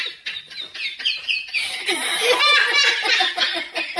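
A man laughing hard: high-pitched laughter in quick, breathy bursts, loudest about two to three seconds in.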